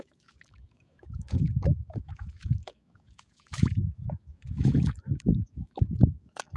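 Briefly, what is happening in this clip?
Footsteps wading through shallow water over a sandy, muddy tidal flat: irregular sloshing and squelching steps.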